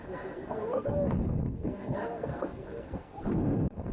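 People talking over a steady low rumble, with a loud thump shortly before the end.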